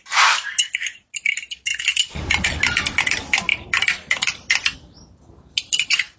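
Metal teaspoon stirring tea in a glass tumbler, clinking quickly and lightly against the glass.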